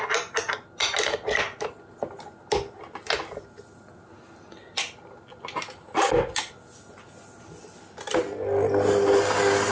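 Clicks and knocks as a flat beater is fitted onto a stand mixer's shaft and the mixer head is lowered, the loudest knock about two-thirds of the way in. Then, about 8.1 seconds in, the stand mixer's motor starts and runs steadily, beating butter and shortening into flour to a crumb.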